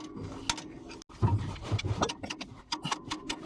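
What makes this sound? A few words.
ratchet wrench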